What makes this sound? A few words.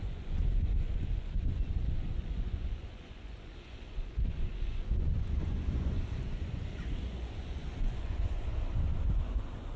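wind noise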